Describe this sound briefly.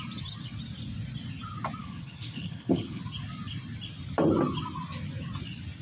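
Reservoir-side dawn ambience.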